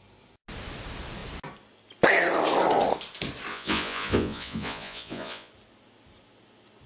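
A German Shepherd dog vocalising loudly, starting suddenly about two seconds in and running for about three seconds with several sharp breaks. Just before it comes about a second of even hiss.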